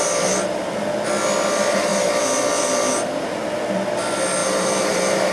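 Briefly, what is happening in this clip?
Bench grinder running a brass wire wheel against an aluminum piston to clean carbon and crud from its ring grooves.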